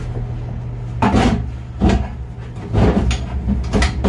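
Steel clanks and scrapes as a steel block is set into the sliding jaws of a homemade steel vise worked by a 20 kg gas shock absorber: about five knocks, the loudest about a second in.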